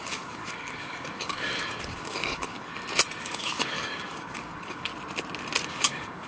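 Light clicks, taps and rustling of plastic and foam-core model pieces being handled and test-fitted together, with one sharper click about three seconds in and two more near the end.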